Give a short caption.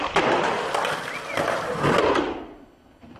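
Skateboard wheels rolling on concrete, broken by hard clacks of the board.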